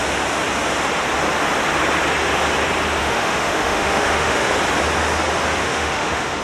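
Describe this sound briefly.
Ocean waves breaking.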